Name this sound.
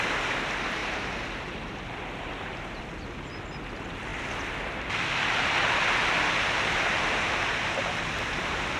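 waves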